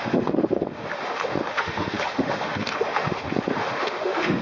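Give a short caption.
Choppy lake water splashing and slapping against a sailing kayak's hull as it runs downwind, with wind buffeting the microphone.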